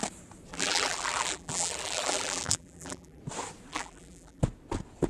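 Gritty sand-cement crumbling: two stretches of grainy crumbling in the first half, with scattered crackles, then about five sharp knocks close together near the end.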